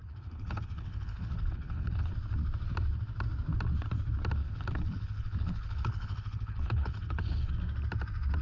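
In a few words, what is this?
snowmobile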